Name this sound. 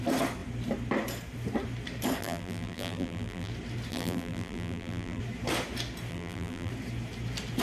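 clutch plates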